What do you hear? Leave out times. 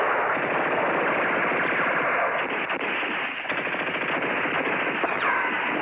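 Sustained battle gunfire from a film soundtrack: continuous rapid machine-gun and rifle fire.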